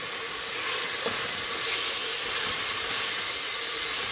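Mutton liver masala sizzling as it fries in oil in an aluminium pressure-cooker pot, stirred with a wooden spatula. A steady hiss, a little louder from about a second in.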